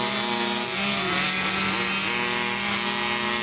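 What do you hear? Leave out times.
Two gas-powered RC buggy engines running hard, a high-pitched buzzing whine that rises and falls as the cars throttle up and back off.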